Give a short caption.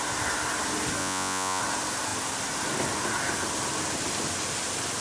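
Garden sprinkler spraying water over freshly planted garden rows: a steady hiss of falling spray.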